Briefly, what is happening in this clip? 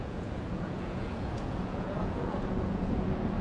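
Downtown street ambience.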